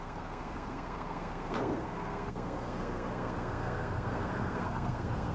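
Tandem-axle dump truck's engine running steadily, a low even hum, with a brief rushing sound about one and a half seconds in.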